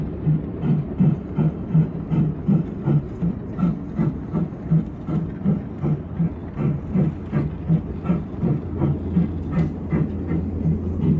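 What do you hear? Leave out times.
Ride-on miniature railway train running along the track.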